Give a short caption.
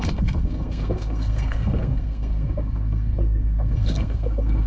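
Steady low rumble of wind on the microphone aboard a small fishing boat.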